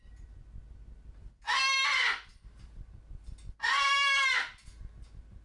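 Cockatoo calling twice, each call under a second long and rising then falling in pitch, about two seconds apart.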